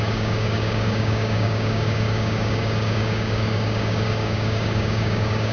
Remote cooling unit - condenser.
Bar, Condenser, Cooling, Machine, Machinery, Pub, Remote, Unit